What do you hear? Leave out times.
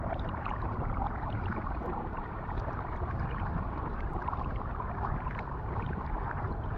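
A steady low rumbling noise with faint scattered ticks.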